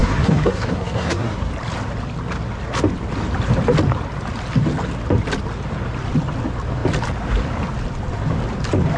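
Wind on the microphone over water lapping and slapping against the hull of a small wooden outrigger boat, with short sharp slaps every second or two.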